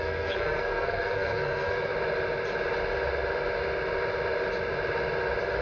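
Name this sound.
hydraulic pump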